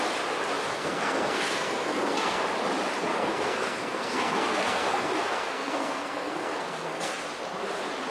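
Sea surf washing among granite boulders: a steady rushing noise that swells a little about halfway through.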